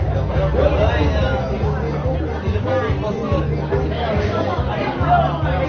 Canada do Porto, São Mateus da Calheta, Portugal - São Mateus
A summer celebration at São Mateus town.
10 August 2019, ~23:00